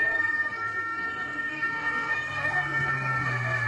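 Police vehicle siren sounding steadily and loudly, with people's voices underneath.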